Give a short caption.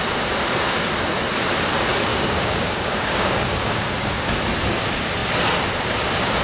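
Steady rushing noise of wind and a choppy sea breaking on rocks.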